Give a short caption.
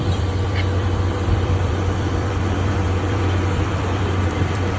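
Steady low mechanical hum of a train at a station platform.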